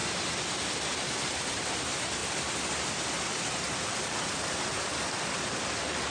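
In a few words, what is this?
waterfall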